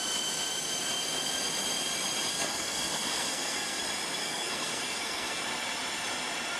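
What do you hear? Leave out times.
An ÖBB class 1142 electric locomotive and its Nightjet sleeper coaches rolling into the station. Several high squealing tones slowly rise in pitch over the rumble of the wheels.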